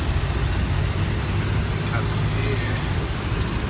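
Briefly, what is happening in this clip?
Car driving on city streets, heard from inside its cabin.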